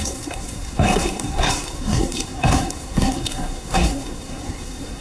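Fingers mixing cooked rice into thick paneer gravy in a ceramic bowl: a wet, squishing stir, with five sharper moments roughly a second apart.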